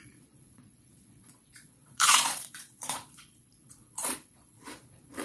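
A person biting and chewing baso tahu close to the microphone. One loud crunchy bite comes about two seconds in, followed by several shorter, softer crunches as she chews.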